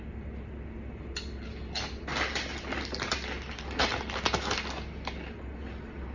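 A crinkly chip bag rustling and crackling as a hand rummages in it, mixed with chips crunching as they are chewed; the crackling comes in a dense run from about two seconds in and stops shortly before the end.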